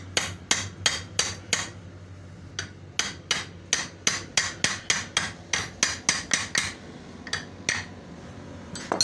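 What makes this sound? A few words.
hammer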